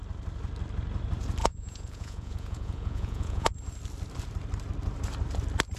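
Three heavy blows of a steel axe head on a large stone slab, about two seconds apart, each a sharp crack with a brief high ring, breaking the stone apart. A steady low rumble runs underneath.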